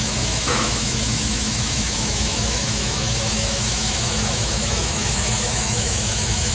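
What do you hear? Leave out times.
Steam locomotive standing at rest and hissing steadily.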